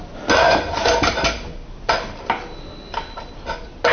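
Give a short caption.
Thin sheet steel clinking and scraping against the steel rollers of a bead roller as a test strip is worked between the dies. The sounds come as separate sharp clinks.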